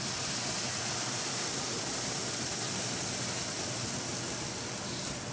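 Blended tomato and chile salsa being poured into a hot skillet of fried tortilla pieces and eggs, sizzling in a steady, loud hiss.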